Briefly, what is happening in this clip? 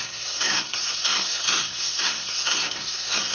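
Chain hoist rattling and ratcheting as an engine is lowered on it.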